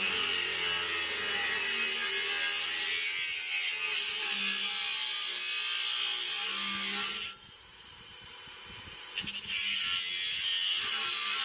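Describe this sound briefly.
Cordless angle grinder with a cut-off wheel cutting through steel angle.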